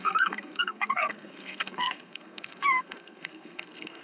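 Pestle crushing tablets in a small plastic mortar: a run of sharp taps mixed with short squeaks of the pestle grinding against the plastic.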